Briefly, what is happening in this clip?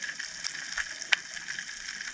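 Underwater reef ambience picked up by a camera below the surface: a steady hiss with dense, irregular crackling clicks, the crackle typical of snapping shrimp on a coral reef.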